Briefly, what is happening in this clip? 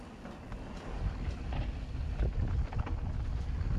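Wind rumbling on the microphone, mixed with tyre and bike noise from a mountain bike riding fast down a dirt trail.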